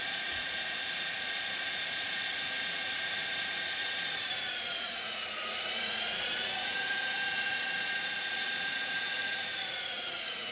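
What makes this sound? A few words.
CNC spindle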